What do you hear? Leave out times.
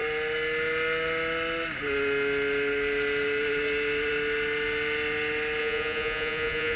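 Kohler-powered Prototype 1 race car engine at full throttle, heard from the cockpit. It pulls hard up through the gears.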